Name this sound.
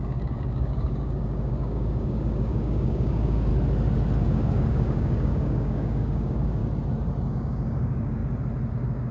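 truck engine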